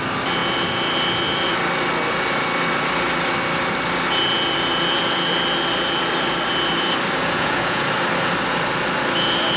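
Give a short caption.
Steady drone of a lake boat's engine under a constant rushing noise of wind and water.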